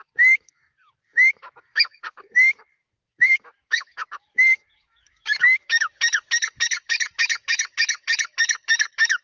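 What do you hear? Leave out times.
Grey francolin (teetar) calling.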